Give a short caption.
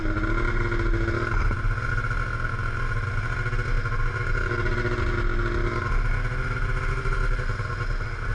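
Steady rushing wind and snow noise on a body-mounted action camera during a downhill snowboard run through trees, starting abruptly.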